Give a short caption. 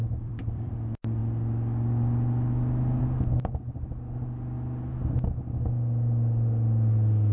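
Ford Focus ST's 2.5-litre turbocharged five-cylinder engine under load at track pace, heard on board. The note holds steady.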